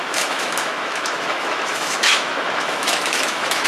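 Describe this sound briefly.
Clear plastic parts bags crinkling in the hands.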